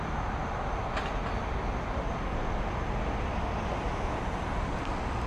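Steady road traffic noise from passing cars, with a couple of faint clicks.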